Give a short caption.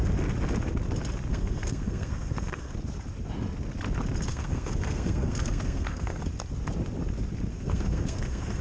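Wind buffeting the microphone over the tyre roar and rattle of a mountain bike descending a rough dirt trail at speed, with frequent knocks from bumps.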